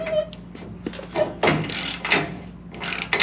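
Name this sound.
ratchet wrench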